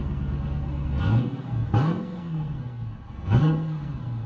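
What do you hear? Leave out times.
A 2013 Jeep Grand Cherokee engine is heard through its exhaust, which has had the factory suitcase muffler removed and an X-pipe fitted. The engine catches with a brief flare and settles into a steady idle.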